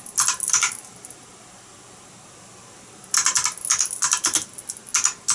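Typing on a computer keyboard: a few keystrokes, a pause of about two seconds, then a quick run of keystrokes.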